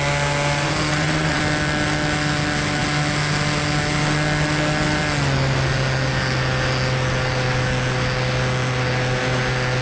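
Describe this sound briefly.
Falcon Evo RC model plane's motor and propeller heard from its onboard camera.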